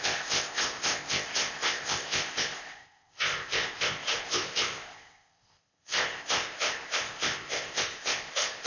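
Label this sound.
hammer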